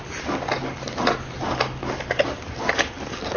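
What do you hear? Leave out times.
Newborn puppies suckling at their mother's teats: a run of irregular wet clicks and smacks.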